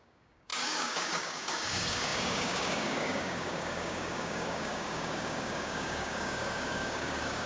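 A 2001 GMC Sonoma's freshly installed 2.2-litre four-cylinder engine starting for the first time: the starter cranks it about half a second in, it catches after about a second of cranking and settles into a steady idle with a faint high whine.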